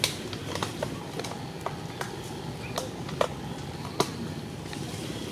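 Scattered sharp clicks and snaps, about ten at irregular intervals, the loudest a little under half a second in, over a steady low background hiss.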